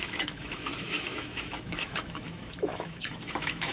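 Close-miked chewing of crisp flatbread pizza: a run of soft crunches and small mouth clicks.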